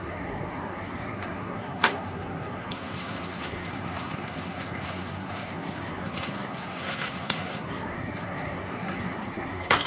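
Steady running noise inside a high-speed train carriage in motion, with a sharp click about one and a half seconds in and a double click near the end.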